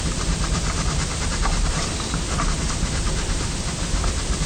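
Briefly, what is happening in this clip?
Colored pencil scratching on paper in short, quick shading strokes.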